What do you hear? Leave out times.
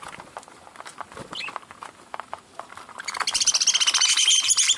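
A flock of budgerigars chattering with short high chirps while pecking seed from a plastic dish, with many small sharp pecking clicks.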